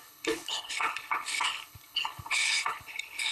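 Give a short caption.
A hand tossing crisp-fried pounded ginger in a metal mesh strainer: dry rustling and scratching of the strands against the mesh, in irregular bursts with a few light clicks.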